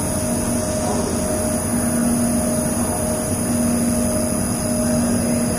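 Steady drone of running machinery with a constant hum through it.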